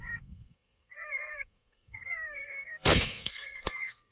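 A rifle shot from a 6.5 Grendel AR-15 about three seconds in, the loudest sound, followed just under a second later by a second, shorter sharp crack. Around it come repeated short, high, wavering yelping calls.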